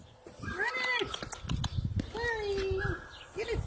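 A small puppy whining in a few short pitched cries, with one longer drawn-out cry about two and a half seconds in. A quick run of sharp clicks comes between the cries, around one and a half seconds in.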